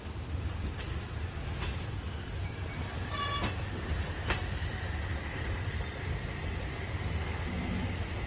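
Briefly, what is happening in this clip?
Passenger train running along the line, heard from a carriage window: a steady low rumble of wheels and diesel locomotive.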